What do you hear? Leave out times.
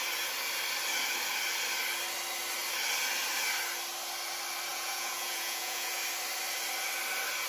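Handheld electric hair dryer blowing steadily over wet acrylic pour paint to speed its drying.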